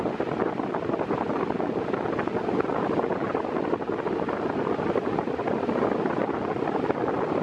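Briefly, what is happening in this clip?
Mondial Maxi Power Black 40 cm 140 W pedestal fan on its maximum speed.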